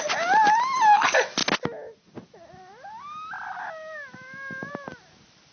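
Baby crying in a temper tantrum: a loud, high-pitched wail for about two seconds that cuts off sharply, then a quieter, drawn-out whine that rises and holds before trailing off.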